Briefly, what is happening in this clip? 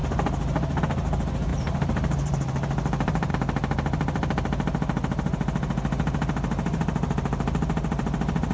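Helicopter engine and rotor heard from inside the cabin: a loud, steady low drone with a fast, even beat of the blades.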